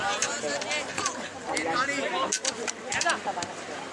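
Voices of football players and spectators calling and shouting across the pitch, several overlapping, with a few sharp knocks a little past halfway.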